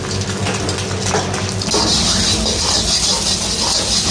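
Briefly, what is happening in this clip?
Egg frying in hot oil in a wok, sizzling, while a steel ladle stirs and scrapes, clanking against the wok.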